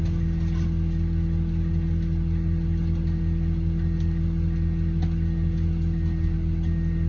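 Heavy machinery engine running steadily at a constant speed, with a faint high beep repeating about twice a second.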